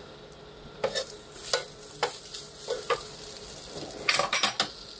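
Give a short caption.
Fried rice with diced pumpkin sizzling in a nonstick pan while a wooden spatula stirs and scrapes it, with frequent short knocks of the spatula against the pan.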